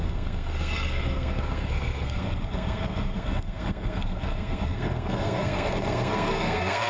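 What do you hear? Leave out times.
Racing hovercraft engine heard close up from on board, its pitch rising and falling again and again as it is revved up and down.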